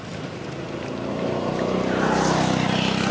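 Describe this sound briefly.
A motor vehicle, likely a motorbike, passing along the road.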